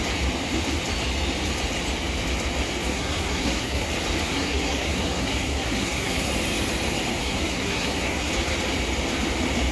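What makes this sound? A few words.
freight train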